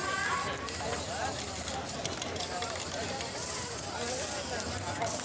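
Aerosol spray paint can hissing as paint is sprayed onto a stencil painting, in long bursts with a few brief breaks, stopping near the end.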